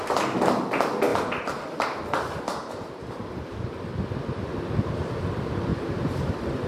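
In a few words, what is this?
applause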